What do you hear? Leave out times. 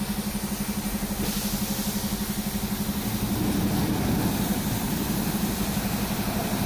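Automatic rollover car wash gantry running: a steady motor hum under a dense hiss of spinning brushes and water spray.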